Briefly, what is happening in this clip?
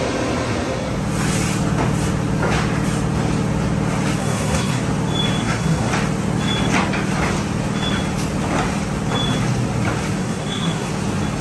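Econocraft tunnel car wash running.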